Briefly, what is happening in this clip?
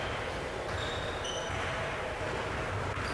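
Basketball game on an indoor court: the ball bouncing and short high squeaks of sneakers on the floor.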